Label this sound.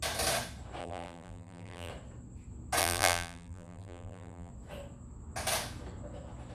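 tape measure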